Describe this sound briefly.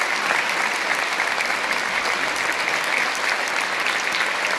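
Concert audience applauding steadily, with a few voices calling out over the clapping.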